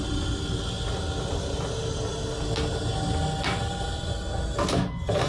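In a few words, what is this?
coop door motor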